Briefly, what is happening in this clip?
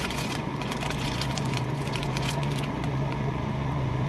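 A low engine drone.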